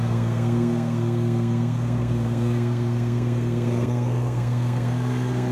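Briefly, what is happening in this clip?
An engine idling steadily: a constant low hum with no revving.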